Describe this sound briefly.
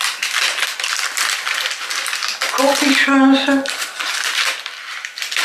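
Brown kraft-paper gift bag crinkling and rustling again and again as hands unwrap it and dig inside.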